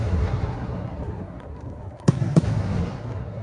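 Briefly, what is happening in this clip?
Aerial firework shells bursting.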